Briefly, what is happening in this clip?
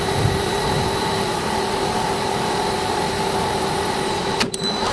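Metal lathe running, spinning a workpiece between centres driven by a knurled roller pressed against it: a steady machine hum with a constant tone.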